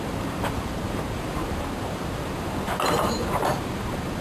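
Manual wheelchair held in a wheelie on concrete, mostly quiet, with a short clatter about three seconds in and a smaller knock half a second later.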